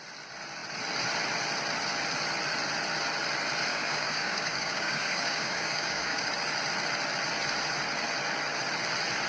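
Flux-core wire burning in a welding arc from an ARCCAPTAIN MIG145PRO welder on electrode-negative polarity, a steady even crackle. It comes up to full level about half a second in.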